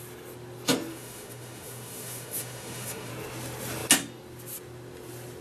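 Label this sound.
steel part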